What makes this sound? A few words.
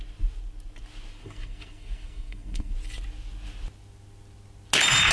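gunshot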